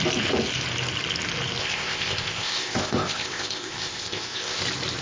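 Boiled taro root (arbi) pieces sizzling and crackling as they shallow-fry in hot oil in a pan, just after going in; one louder click about two and a half seconds in.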